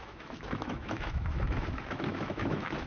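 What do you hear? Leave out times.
A two-wheeled garden cart loaded with plastic buckets of grain rolling and rattling over gravel, with footsteps crunching.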